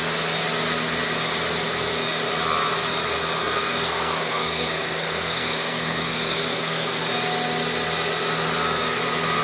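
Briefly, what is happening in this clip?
HH-CNC-85-4TA CNC linear profiling machine running, its motors giving a steady hum and its abrasive belts sanding the edge of a curved wooden part with a constant hiss.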